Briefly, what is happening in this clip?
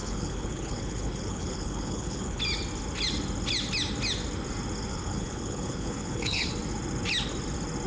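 Bird calls.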